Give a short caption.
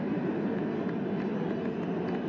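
Large stadium crowd making a loud, sustained mix of boos, whistles and cheers in response to a speech remark.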